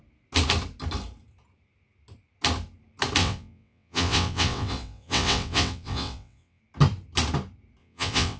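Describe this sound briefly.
Manual portable typewriter (Facit 1620) being typed on: quick runs of sharp typebar strikes against the platen, with short pauses between words and phrases.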